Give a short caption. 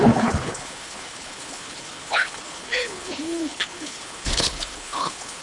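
Steady rain falling.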